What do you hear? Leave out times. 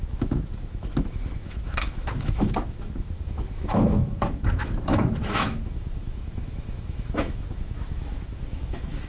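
Irregular metal clicks and knocks of hand work on a V8's timing chain set.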